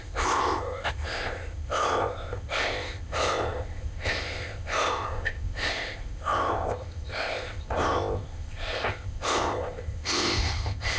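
A man breathing hard and fast after strenuous exercise. He pants faintly and rhythmically, about two breaths a second, as he catches his breath.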